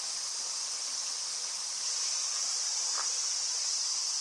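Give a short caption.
Cicadas in chorus.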